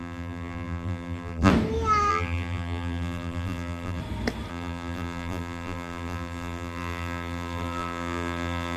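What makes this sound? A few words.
child voice, drone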